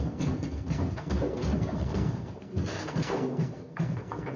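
Table football match in play: the ball cracking against the players' figures and table walls, and the rods knocking and sliding in their bearings, in a busy run of sharp knocks and clatter.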